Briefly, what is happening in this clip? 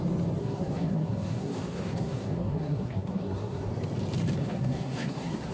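A car driving through deep snow, its engine and tyre noise heard from inside the cabin as a steady low hum, with a few short knocks.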